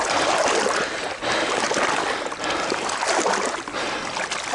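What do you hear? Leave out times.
A person wading through water.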